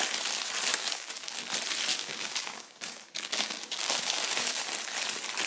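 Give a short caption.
Clear plastic candy wrapper crinkling as it is handled close to the microphone.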